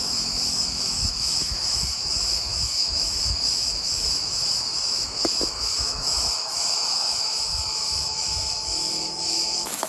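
Cicadas singing in a steady, high-pitched chorus that cuts off suddenly near the end, with intermittent low rumble underneath.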